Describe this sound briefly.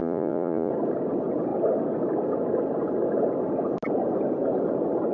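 Steady underwater water ambience.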